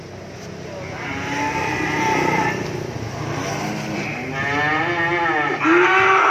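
Cattle mooing: three long, drawn-out calls, the last starting about five and a half seconds in and the loudest.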